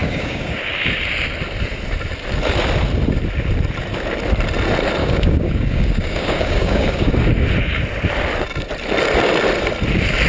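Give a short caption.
Wind buffeting a GoPro action camera's microphone while skiing fast downhill, mixed with the hiss and scrape of skis on groomed snow.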